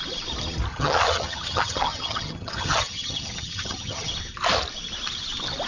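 Water lapping and slapping against the hull of a small outrigger fishing boat, in swells about every two seconds over a steady hiss of moving water.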